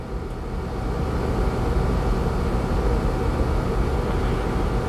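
A steady low mechanical rumble with a faint hum over it, growing louder about a second in and then holding steady.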